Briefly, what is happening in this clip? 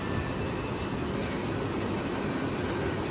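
Steel roller coaster train running along its track and climbing the lift hill, a loud, steady rumble.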